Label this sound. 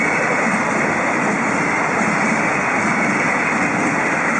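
freight train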